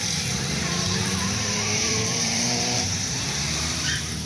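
Engines of several beat-up race cars running on the speedway, a continuous loud drone with engine notes rising as cars accelerate.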